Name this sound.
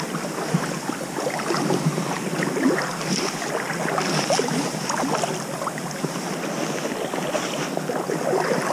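wading water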